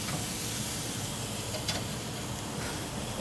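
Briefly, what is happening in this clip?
Burger patties sizzling steadily on a hot grill grate over direct flame, with a couple of faint clicks from a metal spatula as they are turned.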